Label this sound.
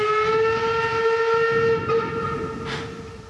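steam whistle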